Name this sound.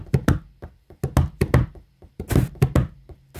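knocking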